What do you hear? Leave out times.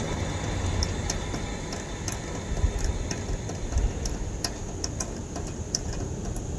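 Panasonic WC09H3E3 heat-pump outdoor unit.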